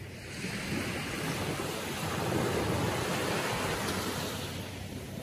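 Gentle surf on a calm sea: a small wave washing up a sandy beach, swelling about half a second in and ebbing away near the end.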